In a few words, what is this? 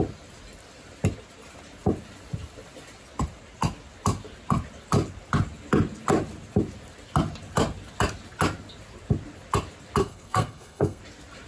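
axe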